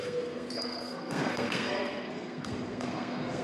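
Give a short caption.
Several sharp knocks, some echoing in a hard-walled hall, over background voices and a steady low hum, with two short high squeaks.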